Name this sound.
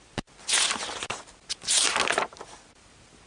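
typewriter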